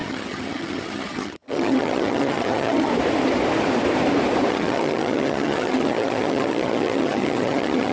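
Steady, even rushing ambient noise with no distinct events, like a forest stream or wind in the trees. It drops out for an instant about one and a half seconds in, then comes back louder than before.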